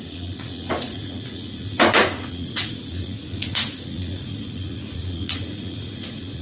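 Cumin seeds frying in hot oil in a non-stick pan: a faint steady sizzle with scattered sharp pops and crackles at irregular moments.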